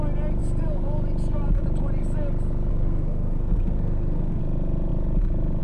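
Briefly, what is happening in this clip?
Competition car audio subwoofers playing bass at full power during a timed decibel hold, heard from outside the sealed truck.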